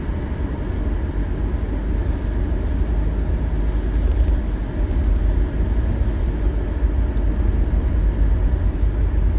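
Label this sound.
car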